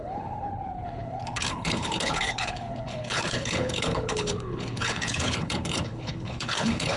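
Clicks and knocks at a snack vending machine as its keypad is worked, coming irregularly from about one and a half seconds in. Behind them a siren-like tone jumps up and slowly falls away over several seconds.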